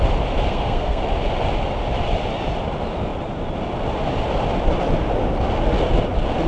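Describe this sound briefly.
Wind rushing over a handheld action camera's microphone during a tandem paraglider's descent.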